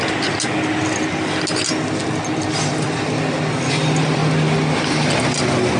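A few sharp metallic clinks of tools and parts being handled during engine assembly: one about half a second in, a quick pair soon after, and one more near the end, over a low steady background hum.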